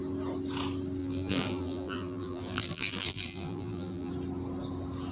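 Golden retrievers at rough play: brief dog growl and scuffle noises, the loudest burst coming about two and a half to three and a half seconds in, over a steady low hum.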